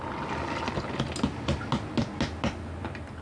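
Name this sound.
beans pouring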